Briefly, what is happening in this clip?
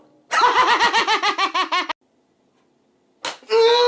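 A man laughing hard and high-pitched in three loud bouts of rapid, repeated ha-ha pulses, with short silences between them.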